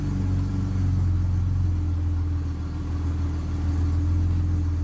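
Chevrolet Omega 4.1's straight-six engine idling steadily, just started from cold, heard from inside the cabin.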